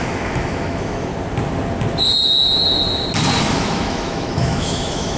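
A referee's whistle sounds once for about a second, the signal to serve. Just after it comes a sharp smack of a hand striking the volleyball, ringing on in the hall's echo.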